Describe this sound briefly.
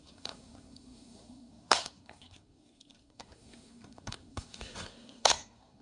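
Plastic snap clips along the edge of an Onkyo remote control's case popping loose as a plastic squeegee pries the shell apart: about twenty sharp clicks at irregular intervals, with plastic scraping and handling noise between them.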